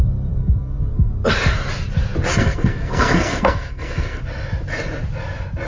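A man panting and gasping hard after waking from a nightmare, his breaths quick at first, then easing off. A low, rhythmic, heartbeat-like throb cuts off about one and a half seconds in, as the panting starts.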